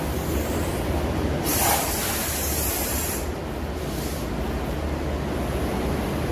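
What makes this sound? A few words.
air blow gun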